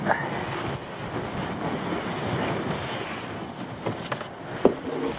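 Wind buffeting the microphone, with a brief squeak near the start and a few sharp knocks, the loudest about four and a half seconds in.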